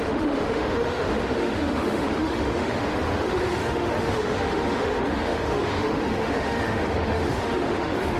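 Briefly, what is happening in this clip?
Norfolk Southern freight train rolling past on the near track.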